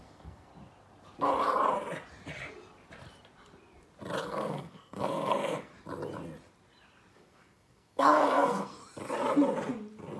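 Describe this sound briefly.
Small chihuahua–silky terrier mix dog growling in play as it tugs and shakes a plush owl toy: about a dozen short growls with pauses between.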